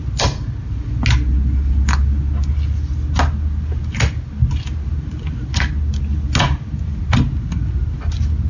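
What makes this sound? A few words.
slime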